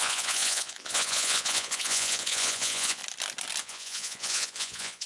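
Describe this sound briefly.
Thin clear plastic bag crinkling and crackling as hands open it and slide out the plastic model-kit runners packed inside. The crinkling goes on steadily.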